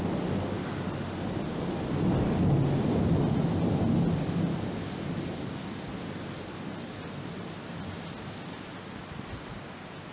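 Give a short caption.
Thunder rumbling over steady rain.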